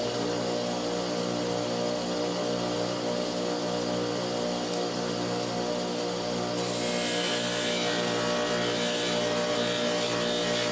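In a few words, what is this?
buffing machine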